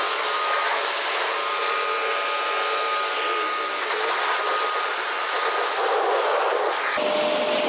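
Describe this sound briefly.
Portable electric high-pressure car washer running, its water jet hissing steadily as it rinses shampoo foam off a car's body.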